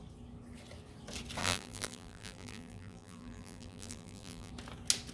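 Clear plastic zip-top bag rustling and crinkling as it is handled, faint, with a short rustle about a second in and a sharp click near the end.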